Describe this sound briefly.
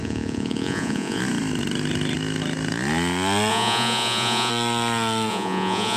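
Giant-scale RC Jenny biplane's engine running unevenly at idle.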